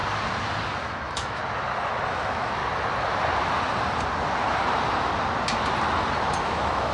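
Road traffic passing on the adjacent road: a steady rush of tyres and engines that swells in the middle and eases off, with a sharp click about five and a half seconds in.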